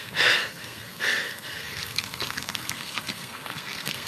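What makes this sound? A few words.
rustling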